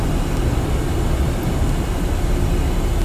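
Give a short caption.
Steady low rumble of engine and road noise inside the cabin of a passenger van driving along a road.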